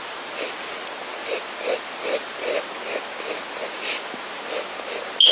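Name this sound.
pen writing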